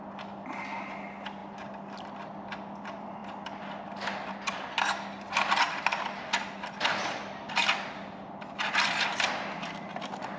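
Metal clips being prised off the exhaust pipe heat shields of a Bristol Hercules radial aero engine with a thin hand tool: scattered clicks, scrapes and metal-on-metal clinks, coming thicker and louder in the second half, over a steady low hum.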